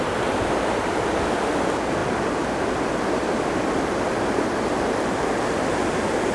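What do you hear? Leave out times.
Goat River running over shallow rapids and cobbles: a steady, even rush of water that grows slightly louder.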